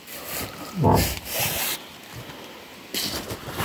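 A short hummed "mm-hmm" grunt about a second in, with rustling handling noise as the phone is moved around.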